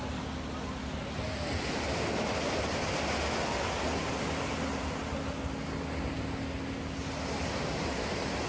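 Small waves breaking and washing up the shore, the surf swelling and easing back twice.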